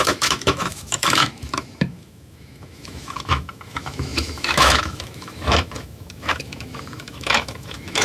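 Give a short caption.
Glass headlamp lens and cracked plastic reflector being pried apart with a metal trim spreader tool.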